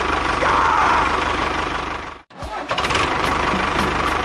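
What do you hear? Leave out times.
Tractor engine running steadily.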